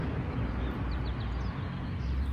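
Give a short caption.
Outdoor ambience.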